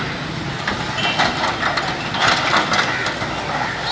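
Distant hydraulic excavator demolishing a building: a steady low engine hum with scattered clanks and knocks of the demolition, the loudest about two and a half seconds in.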